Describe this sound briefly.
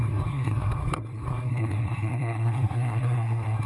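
Rally car engine running hard, heard from inside the cabin, with road and tyre noise.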